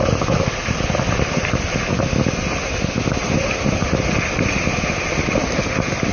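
Skis sliding and scraping over packed snow, with irregular crunches and knocks, over a steady low rumble.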